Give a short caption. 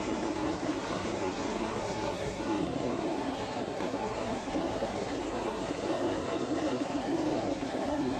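Jacobsen Fairway 305T fairway mower running steadily at working speed with its hydraulic reel cutting units down on the grass.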